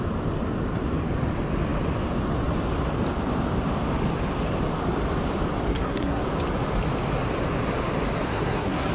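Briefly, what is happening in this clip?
Steady rushing of a fast river or creek, an even, unbroken roar of water.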